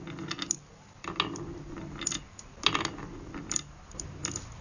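Marbles rolling along a wooden wave-shaped track, a short rumble each time one runs through the curves, with sharp clicks as they drop into the hollows and knock against the marbles already there.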